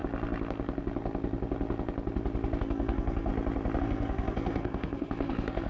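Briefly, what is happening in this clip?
Bell 205A-1 helicopter flying low overhead with a longline slung beneath it.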